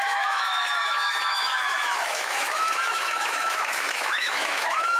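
Audience applauding and cheering, with several long, high-pitched shouts held over the clapping.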